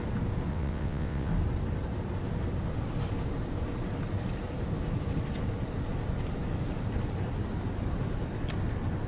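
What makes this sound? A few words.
boat motor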